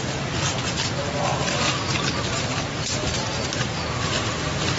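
Mostly quiet, with a few faint scattered snaps and rustles of a rambutan fruit cluster and its leafy twigs being handled, the sharpest click about three seconds in.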